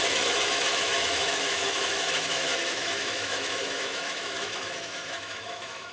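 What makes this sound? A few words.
bandsaw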